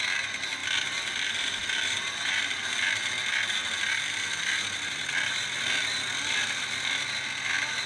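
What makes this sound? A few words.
motorcycle engine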